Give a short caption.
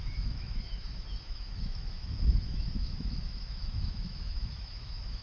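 Field ambience: insects trilling in one steady high-pitched drone, over a low rumble that swells and fades.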